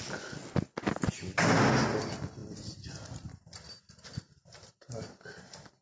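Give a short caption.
Irregular knocks, clicks and rustling from a plastic carrier bag being carried and set down on a tiled floor by a door.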